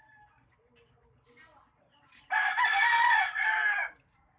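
A rooster crowing once, loudly, for about a second and a half, starting about two seconds in.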